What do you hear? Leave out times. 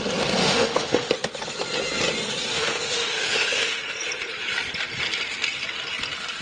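Motorized toy train clattering along plastic track: a dense, continuous rattle of small clicks and knocks.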